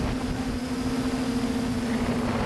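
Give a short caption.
Quadcopter's four brushless motors and propellers humming steadily in flight, heard from the camera on board, over a rushing wind noise.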